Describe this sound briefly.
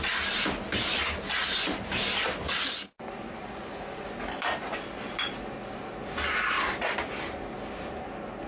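Hand plane strokes shaving wood. First comes a run of about five short, quick strokes. After a break come a few longer strokes of a plane run on its side along a shooting board.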